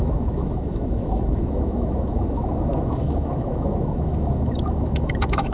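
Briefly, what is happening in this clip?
River current heard underwater: a steady low rumble of flowing water.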